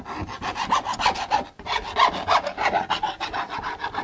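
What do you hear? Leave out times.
A hand file rasping along the freshly cut edge of a Ford E350 van's sheet-metal roof, in many short, faint strokes, deburring the rough edges of the fan opening.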